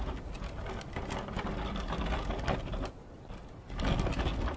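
Plastic wheeled trash bin rolling down a concrete driveway, its wheels rattling in a fast run of clicks over a steady low rumble, getting louder about four seconds in.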